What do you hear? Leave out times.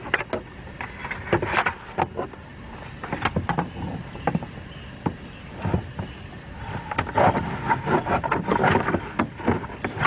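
Hands fitting a trunk trim panel back into a car: irregular knocks, clicks and rustles, some sharp, spread throughout.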